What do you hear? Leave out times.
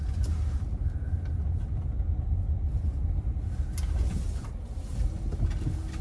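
A van's engine running with road rumble, its pitch rising and falling as the engine speed changes.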